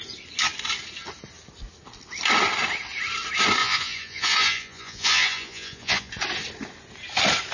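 Hand rake scraping and rustling through cut dry grass on hard, dry ground in faint, irregular strokes about once a second, a few louder ones from about two and a half seconds in.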